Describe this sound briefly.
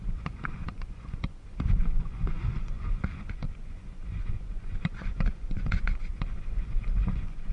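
Mountain bike riding over a gravel and grass track: a steady low rumble of tyres and wind on the camera's microphone, broken by scattered sharp knocks and rattles as the bike goes over bumps.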